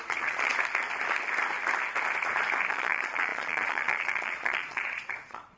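Audience applauding: many hands clapping together, starting at once and dying away shortly before the end.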